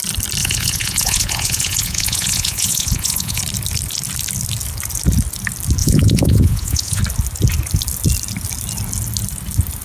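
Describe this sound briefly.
Thin jets of water from a homemade balloon fountain falling into a stone birdbath basin: a steady patter of drips and small splashes over a low rumble.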